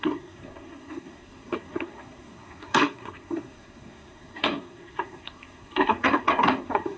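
Diagonal cutters crunching and snapping pieces off a cracked STR6059H switching power-supply IC package on a circuit board, in sharp single cracks a second or so apart, with a quick cluster of clicks near the end.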